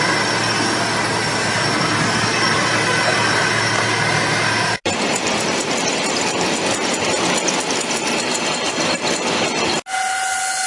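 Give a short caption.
Metal lathe cutting steel: steady machining noise with a high, steady whine over a hiss.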